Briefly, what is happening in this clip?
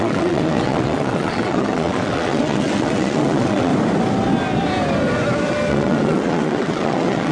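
Eurocopter EC135 helicopter hovering low, a loud steady rotor and turbine noise with strong wind buffeting the microphone.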